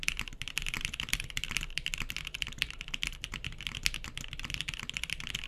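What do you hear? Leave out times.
Fast, continuous typing on a custom Matrix Falcon 6xv2.0 mechanical keyboard: Tangerine linear switches with Cherry top housings, lubed with Krytox 205g0, on an FR4 half plate under GMK keycaps. It makes a dense stream of keystroke clacks, broken by a few brief pauses.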